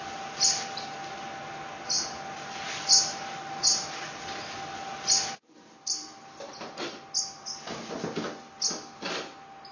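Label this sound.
finch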